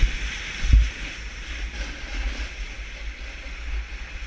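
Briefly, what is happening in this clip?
Wind rushing over an action camera's microphone.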